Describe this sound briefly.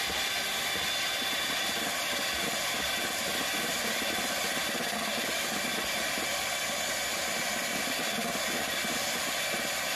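Electric hand mixer running steadily, its twin beaters whipping egg whites into meringue in a stainless steel bowl: a constant motor whine over a whooshing hiss.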